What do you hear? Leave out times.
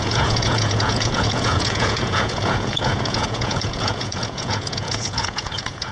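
A mini dog sulky rolling along asphalt behind two trotting Bouvier des Flandres: a steady, dense clicking rattle of the cart and harness hardware, with the tired dogs' panting.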